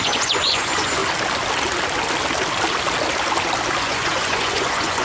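Small stony brook flowing over rocks, a faint steady rush of water. A songbird's rapid trill of falling notes ends within the first second.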